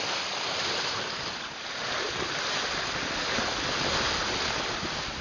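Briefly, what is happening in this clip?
Heavy wind buffeting the microphone over the rush of water and breaking waves along a sailing yacht's hull as it races through rough sea.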